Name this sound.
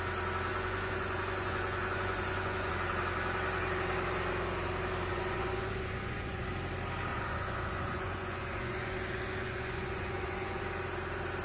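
engine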